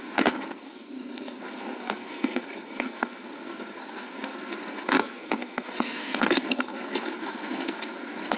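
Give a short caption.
Airflow hissing steadily over the camera microphone on a paraglider in flight, with about a dozen sharp clicks and knocks at irregular intervals from the camera mount and harness gear.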